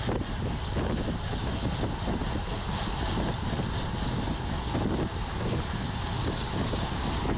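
Wind buffeting the microphone of a camera on a road bike riding at speed in a group: a steady, loud low rumble.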